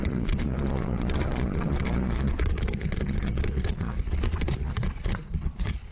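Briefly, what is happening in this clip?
Mountain bike riding fast down a rocky, leaf-covered trail, heard from a helmet camera: wind buffeting the microphone over a dense clatter of knocks from the tyres and bike on rocks and roots.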